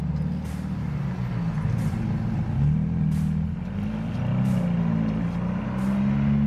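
Ferrari Roma's twin-turbo V8 exhaust as the car pulls away at low speed, its revs rising and falling several times.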